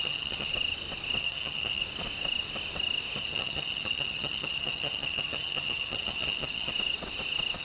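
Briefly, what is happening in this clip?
Night chorus of crickets.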